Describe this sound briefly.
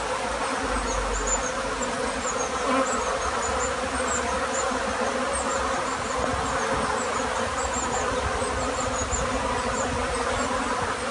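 Honeybees of a newly arrived swarm buzzing around their wine-barrel hive: a faint, steady hum.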